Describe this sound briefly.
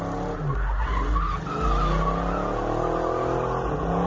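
Car engine revving hard.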